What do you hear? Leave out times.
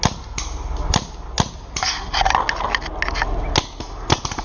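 Paintball markers firing: a string of sharp pops at irregular spacing, some close and loud, others fainter.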